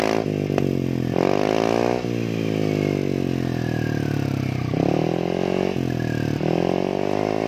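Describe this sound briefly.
Yamaha NMAX scooter's single-cylinder engine revved through its stock muffler, which has been gutted and repacked with white glass wool for a deeper, bassy note. Several short throttle blips.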